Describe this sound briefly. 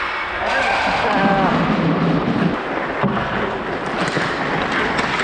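Ice hockey game heard from a referee's helmet camera: a steady scraping rush of skating on the ice.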